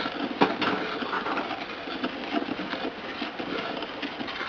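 A silicone spatula stirring brown sugar into hot water in a small bowl: light, continuous swishing and scraping against the bowl, with a sharper tap about half a second in. The sugar is being dissolved.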